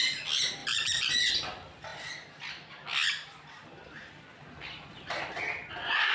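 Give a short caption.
Aviary parrots, sun conures among them, giving shrill, repeated screeching calls in overlapping bursts.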